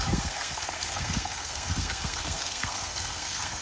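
Water from a garden hose spraying into a plastic plant pot: a steady rush of running, splashing water.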